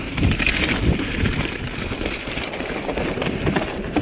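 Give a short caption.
Mountain bike riding down a dirt singletrack: tyre rumble and rattling of the bike over the rough trail, with wind buffeting the microphone.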